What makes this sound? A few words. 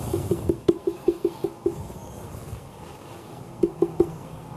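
sieve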